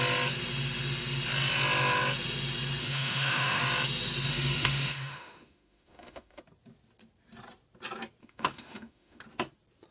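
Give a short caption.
A WEN 3420T benchtop mini wood lathe starts up and runs with a steady motor hum.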